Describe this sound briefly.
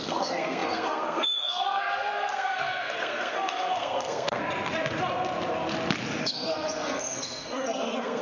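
A basketball bouncing repeatedly on a gym floor amid players' indistinct voices, echoing in a large gymnasium.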